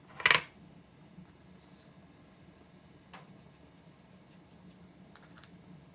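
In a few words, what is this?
spice shaker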